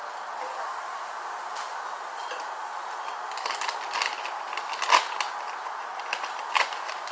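Plastic bag of David sunflower seeds crinkling as it is handled and tipped, with a run of sharp clicks and crackles in the middle, two of them louder, over a steady hiss.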